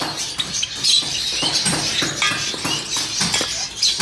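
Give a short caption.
Sprouted seed soft food being stirred and turned in a bowl: a continuous rustling and scraping with many small clicks. Small cage birds chirp over it throughout.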